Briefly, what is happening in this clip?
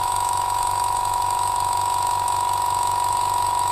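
Iwata Studio Series airbrush compressor running, charging its small 2-litre air tank: a steady hum with a constant high whine.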